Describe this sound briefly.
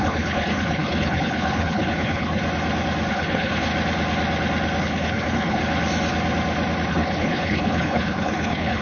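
Diesel locomotive idling steadily, an even engine hum that holds the same pitch throughout.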